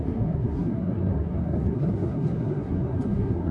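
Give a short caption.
Steady running noise of a JR East Tōkaidō Line train at speed, heard inside the upper deck of a double-decker Green car: an even, low-pitched rumble from the wheels on the rails and the running gear, with faint steady tones and no change in level.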